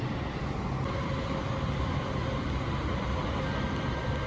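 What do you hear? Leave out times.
San Diego Trolley light-rail car running at speed, heard from inside the car: a steady rolling rumble of wheels on rail.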